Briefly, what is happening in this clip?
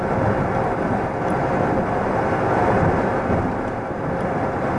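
Steady drone of a truck's engine and tyres on the highway, heard from inside the cab while cruising at speed.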